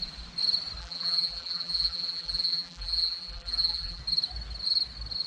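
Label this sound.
cricket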